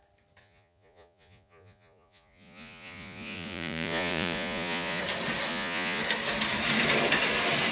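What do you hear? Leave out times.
Märklin model steam locomotive running along its track, its electric motor and gears whirring steadily with a busy rattle.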